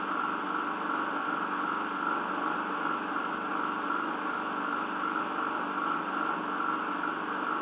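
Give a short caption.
Steady, unchanging hum and hiss with no distinct events.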